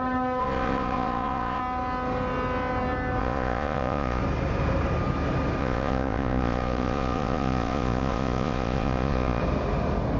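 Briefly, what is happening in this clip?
A truck's air horn blowing one long note.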